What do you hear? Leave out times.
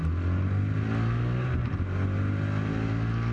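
Motorcycle engine on a drag run, heard from a camera mounted on the bike: it accelerates hard through several gears, the pitch climbing and dropping back at each shift.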